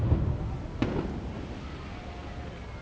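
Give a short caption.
Aerial fireworks shells bursting.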